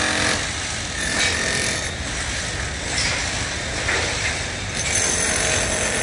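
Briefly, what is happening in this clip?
Mechanical machine noise.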